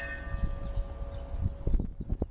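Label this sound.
church bell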